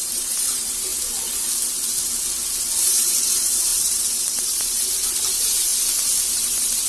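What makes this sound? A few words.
frying chicken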